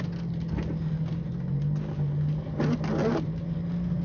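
Car engine idling, heard from inside the cabin as a steady low hum, with a few faint clicks and a brief louder rustle about three seconds in.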